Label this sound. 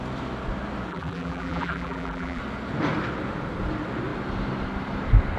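vehicle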